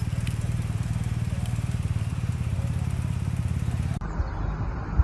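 Tanker lorry's diesel engine idling steadily with a fast, even throb. About four seconds in it cuts off abruptly, giving way to a low rumble with a sharp thump near the end.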